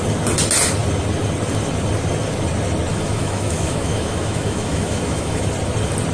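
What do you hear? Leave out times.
Steady low room hum.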